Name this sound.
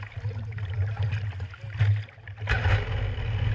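jet ski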